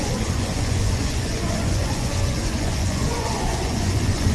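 Steady background hiss and low hum with faint, indistinct voices in the distance; no single event stands out.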